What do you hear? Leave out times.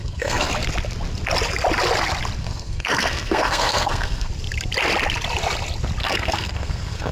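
Water splashing and sloshing as a bamboo cone-shaped fish trap is plunged into shallow water and a hand gropes about inside it for fish, in irregular bursts.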